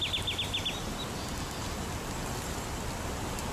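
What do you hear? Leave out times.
Small songbirds chirping.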